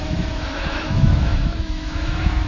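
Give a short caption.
Small electric RC aircraft propellers humming steadily, the pitch wavering slightly, over a low uneven rumble.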